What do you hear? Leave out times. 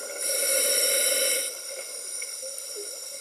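A scuba diver breathing through a regulator underwater, about five slow breaths: each inhale is a short hiss, and each exhale is a longer burst of bubbling from the exhaust.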